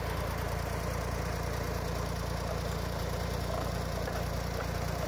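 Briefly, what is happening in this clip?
Farm tractor engine idling steadily.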